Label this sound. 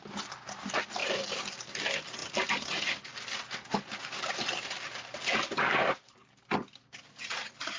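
handling noise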